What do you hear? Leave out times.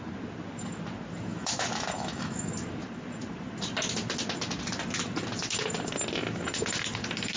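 Small plastic ludo token clattering and skittering across a concrete floor as kittens bat it around. There are two runs of quick rattling clicks.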